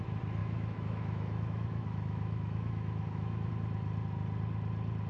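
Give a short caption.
Triumph Rocket 3's inline three-cylinder engine running steadily at low revs, idling while the bike waits in traffic.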